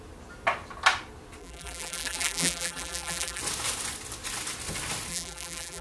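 Charcoal scratching across paper in quick shading strokes, a steady dry rasp for the last few seconds, after two short knocks about half a second in.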